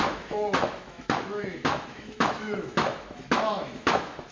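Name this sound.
battle rope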